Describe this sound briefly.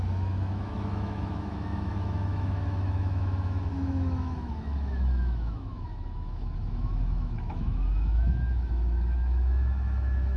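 Caterpillar wheel loader's diesel engine running hard and revving up and down as it digs into sand and raises its loaded bucket. A high whine rises and falls with the revs over the heavy low engine rumble.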